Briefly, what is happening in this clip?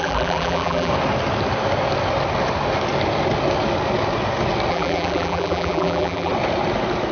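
Model railway trains running on the layout: a steady rumble of wheels and motors on the track with faint clicks.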